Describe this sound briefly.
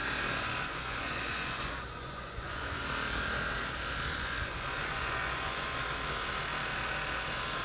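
Electric buffing wheel running with a steady motor whine while metal coffee-grinder parts are polished against the cloth wheel.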